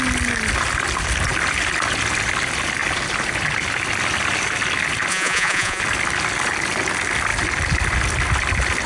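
Chicken thighs frying in oil in a pan: a steady sizzle with fine crackling.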